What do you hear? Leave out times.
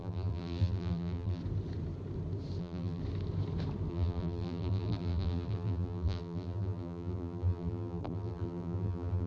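Steady low rumble and hum of a moving vehicle heard from inside the cabin, with a few faint clicks and rattles scattered through it.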